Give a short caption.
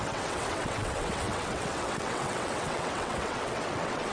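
Ocean surf washing on the shore: a continuous rush of water that swells gently a couple of times as waves come in.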